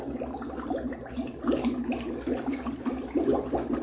Sound effects > Natural elements and explosions
WATRBubl-Samsung Galaxy Smartphone Bubbling, Large Nicholas Judy TDC
Phone-recording, bubbles, large, water